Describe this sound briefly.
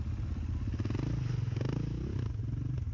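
Dirt-bike engines running and revving hard as the bikes climb a muddy track, their pitch rising and falling again and again over a steady low drone, with clatter and knocks mixed in.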